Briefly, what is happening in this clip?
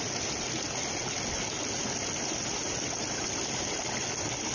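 Shallow mountain stream running over stones: a faint, steady rush of water.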